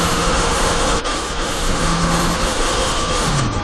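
A Honda CBR650R's inline-four engine running at a steady pitch on the move, over a steady rush of wind noise. Near the end the engine note drops quickly and settles at a lower steady pitch.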